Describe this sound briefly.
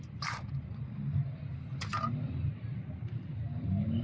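A few sharp clicks and taps from hand work on a CV axle boot and its clip, over a steady low hum.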